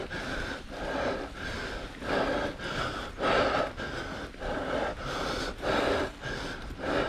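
Mountain biker breathing hard and fast, in and out at nearly two breaths a second: heavy exertion while pedalling up a very steep climb of around 28% gradient.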